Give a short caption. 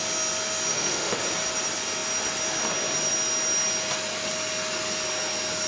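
Canister vacuum cleaner just switched on.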